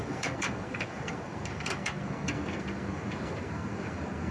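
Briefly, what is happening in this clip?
Steady low background rumble.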